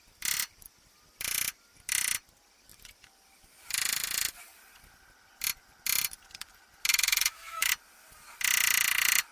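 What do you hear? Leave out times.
Aerosol penetrating oil sprayed in short hissing bursts onto a rusty BMW E30 rear wheel hub. After a short pause, a screwdriver scrapes and picks in quick strokes at the rusted hub centre and axle nut.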